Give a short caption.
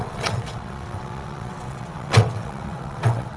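Tracked excavator's diesel engine running steadily while it digs through topsoil, with four sharp clanks from the bucket and arm.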